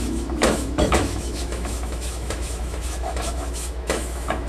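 Red silicone spatula scraping quickly around a nonstick pan, stirring dry powdered milk as it toasts; it is kept moving fast so the powder does not scorch.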